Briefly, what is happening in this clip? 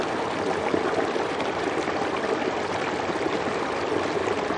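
Running water, a steady, even rush and trickle that does not change.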